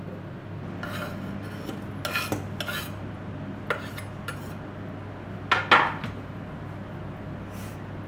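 Chopped spring onion scraped off a wooden cutting board into a stainless steel pot, first with a spoon and then with a knife, with scraping and light taps and a click about four seconds in. The loudest sounds are two sharp metal knocks against the pot about six seconds in.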